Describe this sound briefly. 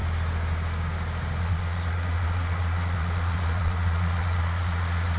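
Ford tractor's engine running steadily as it pulls a John Deere 410 round baler through the hay: a low, even drone.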